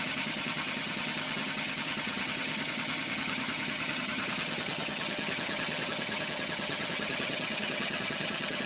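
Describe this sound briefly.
LeRoi Dresser Series 800 three-cylinder, two-stage reciprocating air compressor pump, driven by a 10 hp electric motor, running steadily on a test run.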